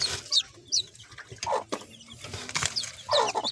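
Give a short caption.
Stressed mother hen clucking.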